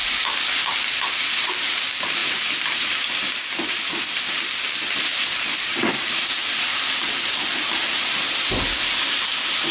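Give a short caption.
Sliced onions sizzling in a hot frying pan, a steady high hiss, while a wooden utensil stirs them, scraping and knocking against the pan now and then.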